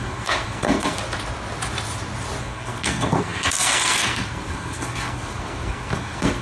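A cardboard kit box and its chocolate tray being handled on a tabletop: scattered light knocks and taps, and a brief papery scrape about three and a half seconds in as the tray comes out of the box.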